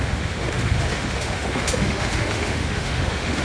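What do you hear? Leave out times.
Shallow stream water flowing and rippling steadily, with a few faint trickling ticks.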